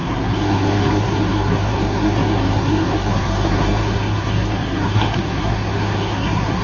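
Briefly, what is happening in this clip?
Vehicle engine running steadily, a dubbed engine sound laid over non-motorised die-cast toy vehicles.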